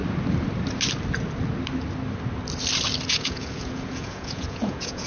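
Outdoor ambience: a steady low rumble with scattered short, sharp crackles, a small cluster of them about three seconds in.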